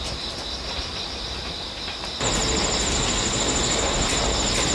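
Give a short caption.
Insects trilling steadily and shrilly over a low outdoor rumble.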